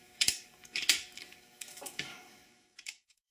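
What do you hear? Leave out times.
A few sharp metallic clicks and clinks from a hand wrench and socket turning the main-cap stud nuts on a Buick V6 engine block.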